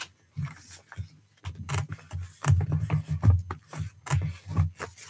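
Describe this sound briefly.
Paper being handled and pressed flat by hands on a wooden desk: scattered rustles and small clicks.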